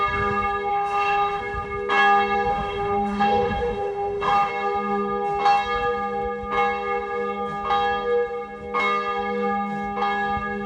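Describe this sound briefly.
A church bell ringing, struck over and over at a steady even pace, its tone humming on between strikes.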